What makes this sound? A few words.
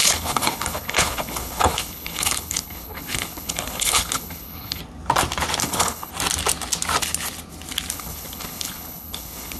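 plastic packaging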